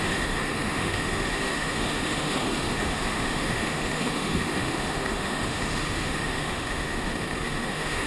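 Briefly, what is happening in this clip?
Steady rushing of wind and choppy sea water around a sea kayak, even throughout with no distinct paddle strokes or single splashes standing out.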